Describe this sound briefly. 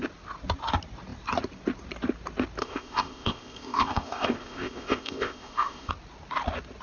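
A stick of school chalk being bitten and chewed close to the microphone: a steady run of sharp, irregular crunches and snaps.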